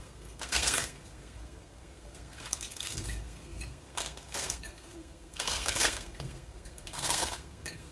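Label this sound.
sprinkled nuts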